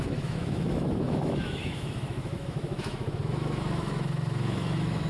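A motor vehicle engine running close by, louder from about three and a half seconds in, with voices in the background.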